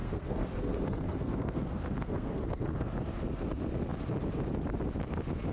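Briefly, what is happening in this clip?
Steady wind rushing over the microphone of a camera on a moving motor scooter at road speed, with the vehicle's running noise blended underneath.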